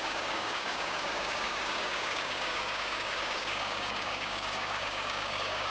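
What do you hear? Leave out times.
Tractor-drawn round baler running at work close by: a loud, steady, even mechanical noise with no changes.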